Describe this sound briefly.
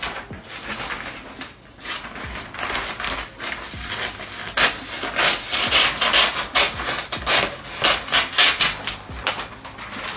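Gift-wrapping paper rustling and crinkling as a large sheet is lifted and handled.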